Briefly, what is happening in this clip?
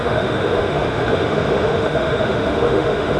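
A machine running with a steady hum over a constant hiss.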